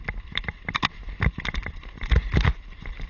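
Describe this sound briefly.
Mountain bike clattering and rattling over a rocky, gravelly trail: many quick knocks and jolts in uneven bursts over a low rumble.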